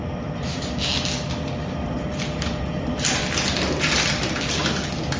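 Wall suction tubing being handled and tested: several short bursts of hissing, rustling air and plastic noise, about a second in and again around three to four and a half seconds in, over a faint steady tone.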